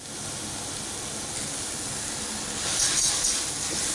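Rice and chopped onion sizzling in hot oil in a pan, a steady hiss with a few crackles about three seconds in: the rice is being toasted for risotto until it turns glassy at the edges.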